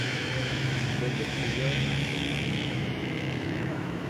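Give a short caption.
A car driving past on a wet road.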